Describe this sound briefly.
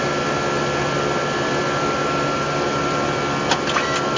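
Steady Airbus A340-300 flight-deck noise during the initial climb after takeoff: an even rush of airflow and air conditioning with a low steady hum and a thin high tone.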